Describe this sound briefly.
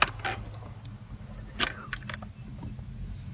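A Casio G-Shock resin wristwatch being handled and knocked against the hard plastic of the drone controllers: a few light clicks and rattles.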